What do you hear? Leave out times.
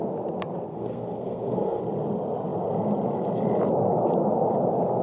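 Erupting vent of the La Palma volcano, a lava fountain jetting from the crater: a continuous low rumble that swells and eases.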